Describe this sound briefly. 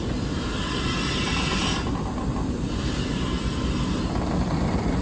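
Diesel shunter running steadily as it pushes a failed BR Standard Class 9F steam locomotive along the track.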